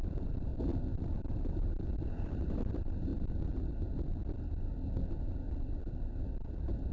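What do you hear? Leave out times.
207 series electric train running along the track, heard from the cab: a loud, steady low rumble.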